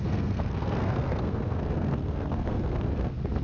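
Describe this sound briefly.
Heavy wind buffeting on the microphone of a moving BMW R 1200 GS Adventure motorcycle, with the bike's boxer-twin engine running underneath. The noise is steady throughout.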